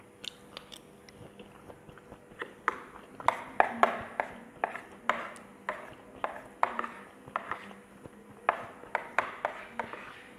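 Metal spoon clinking and scraping against a ceramic plate as leftover fried rice is scooped up: a quick run of sharp clinks, busiest through the middle.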